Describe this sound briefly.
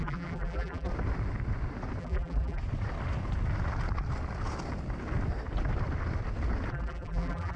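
Wind buffeting a GoPro's microphone while a mountain bike descends rocky singletrack at speed, with the steady rumble and rattle of tyres and bike over stones and gravel.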